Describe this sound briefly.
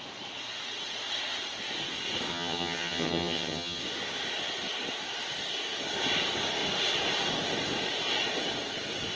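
Twin jet engines of a Boeing 777 taxiing: a steady rushing hum with a high whine, a little louder in the later part.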